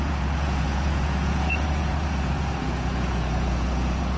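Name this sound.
backhoe loader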